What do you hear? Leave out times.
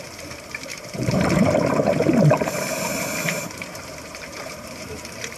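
A scuba diver breathing through a regulator underwater.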